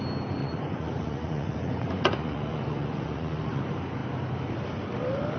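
Steady city traffic noise at an intersection, with a single sharp click about two seconds in. Near the end, a rising whine as the Sur-Ron electric dirt bike's motor pulls away.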